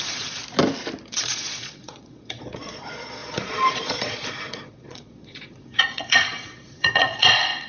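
Handling rustle and a thump as a phone on its stand is adjusted, then several sharp ringing clinks of dishes, like a ceramic plate being knocked and set down, about five and a half to seven and a half seconds in.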